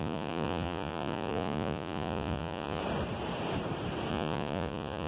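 Steady rushing noise of wind buffeting the microphone, blended with sea surf.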